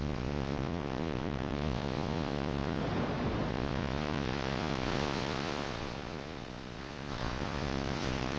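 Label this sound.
ocean surf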